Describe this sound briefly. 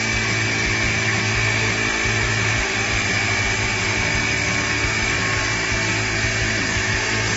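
Ryobi USB Lithium compact high-pressure inflator running: a small battery-powered air compressor that starts suddenly and runs steadily with a high whine over a low hum.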